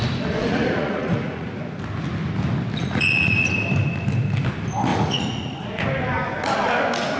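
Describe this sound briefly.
Basketball game in a gymnasium: a basketball bouncing on the hardwood floor among many sharp knocks, with players' voices calling out indistinctly, echoing in the large hall.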